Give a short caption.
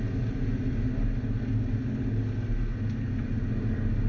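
A 2013 Scion FR-S's 2.0-litre flat-four boxer engine, heard from inside the cabin while driving hard at track speed, its note rising and falling with the revs through the corners.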